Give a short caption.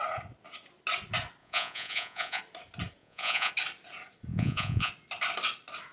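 Chopsticks stirring and tossing sauced instant noodles in a nonstick pan: quick, busy clicking and scraping against the pan.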